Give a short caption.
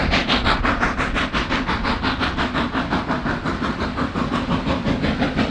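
Steam-hauled train running on the line, with a fast, steady clatter of wheels and rail joints and a hiss of steam.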